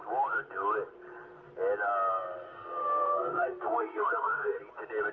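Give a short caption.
Voices of other CB stations received in AM on channel 6 (27.025 MHz) through the Yaesu FT-450AT transceiver's speaker: thin, narrow-band radio speech over band noise.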